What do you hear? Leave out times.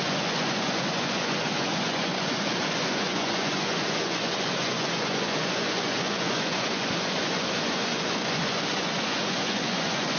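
Firehole Falls on the Firehole River.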